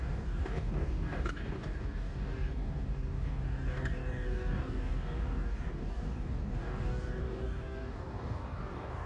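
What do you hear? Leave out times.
Supercar engines under hard acceleration, heard from inside a car running alongside a Lamborghini Aventador SVJ whose V12 has an aftermarket exhaust.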